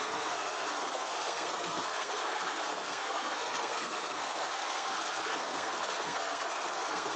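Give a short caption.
Steady, loud rush of water gushing out of the outlet pipe of a motor-driven tubewell.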